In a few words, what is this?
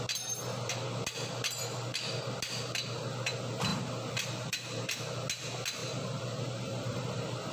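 hammer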